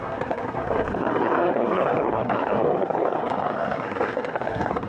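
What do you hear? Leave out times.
Skateboard wheels rolling fast over paving tiles.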